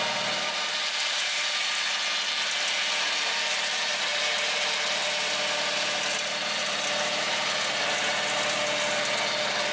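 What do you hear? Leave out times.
A mini crawler tractor's 954 cc two-cylinder diesel engine runs steadily under load while its rear Zanon flail mower's spinning rotor shreds tall grass and weeds, a dense continuous whirring.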